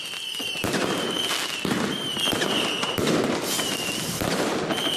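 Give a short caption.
Firework batteries firing in rapid succession.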